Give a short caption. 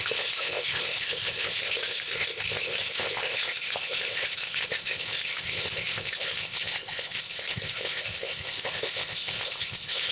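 Group of young piglets feeding at a concrete trough: a dense, continuous run of small chewing and smacking clicks.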